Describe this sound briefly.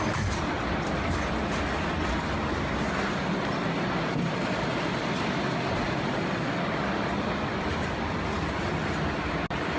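Airport people-mover tram pulling into the platform.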